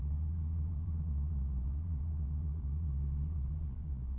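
A car driving along a road: its engine and tyres make a steady low rumble and hum.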